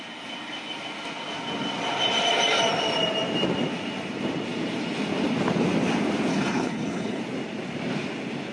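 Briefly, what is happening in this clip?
A Class 66 diesel locomotive passes close by at the head of a coal train.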